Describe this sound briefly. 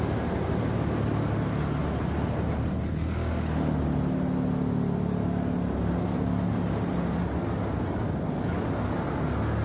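Corded reciprocating saw cutting down through the sheet-steel side of a Toyota T100 pickup bed, running continuously with a high motor whine over the noise of the blade in the metal.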